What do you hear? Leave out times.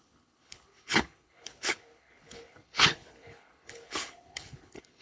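A Doberman snapping its jaws, its teeth clacking shut in a series of irregular sharp clacks.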